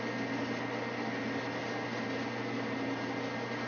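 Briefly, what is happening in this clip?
Metal lathe running steadily in reverse under power feed, winding quarter-inch mild steel rod into a tight coil around a mandrel in the chuck. It makes a steady hum with a high whine over it.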